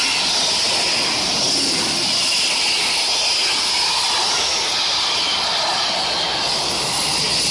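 Wagons of an El 19-hauled freight train rolling past at close range: a loud, steady rush of wheels on rail that runs on without a break.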